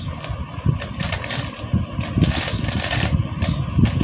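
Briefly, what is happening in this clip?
3x3 speedcube being turned fast during a timed solve: rapid plastic clicking and clacking in dense flurries.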